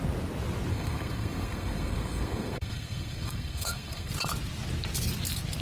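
A faint steady hiss, then a handful of sharp metallic clicks and ticks from a gloved hand working a screw-on gas canister camping stove, the two loudest about three and a half and four seconds in.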